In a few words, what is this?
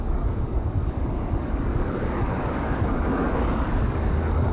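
wind noise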